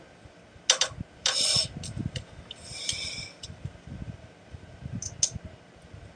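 Small plastic clicks and a short scrape from a lip gloss tube being handled and opened, with the applicator wand drawn out.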